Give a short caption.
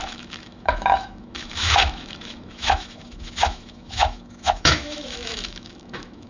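Knife chopping on a cutting board, first in uneven strokes.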